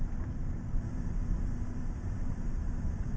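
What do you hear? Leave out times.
A 43-foot tag-axle motorhome driving slowly, heard from inside the cab: a steady low rumble of engine and road noise.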